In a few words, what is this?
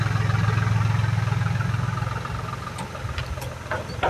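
tractor engine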